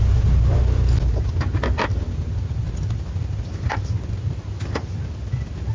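Small calamansi lime halves squeezed by hand over food: a few scattered soft clicks and drips, the sharpest about one and a half and three and a half seconds in, over a low steady hum.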